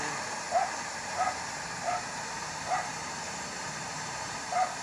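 A dog barking repeatedly, about six short barks at uneven gaps, over the steady hiss of a butane torch flame.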